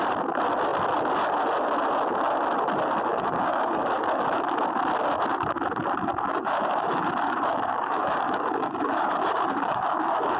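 Steady rush of wind over the microphone of a camera mounted on a moving vehicle, mixed with road noise, even throughout with no distinct engine note.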